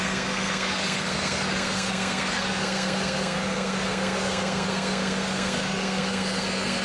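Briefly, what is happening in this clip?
Bell B30E articulated dump truck's diesel engine running as the truck drives across the site and manoeuvres, a steady drone at one unchanging pitch with heavy-machinery noise all around.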